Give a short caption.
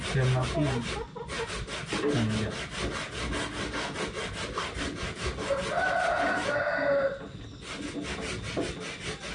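Continual rhythmic scraping of a spoon stirring in a pan.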